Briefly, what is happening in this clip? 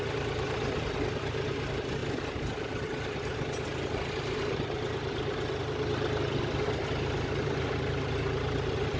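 John Deere tractor's diesel engine running steadily as the tractor is driven across a ploughed field, heard from the driver's seat.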